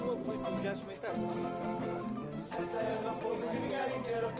jantar em Trás-os-Montes
27 August 2010, 21:00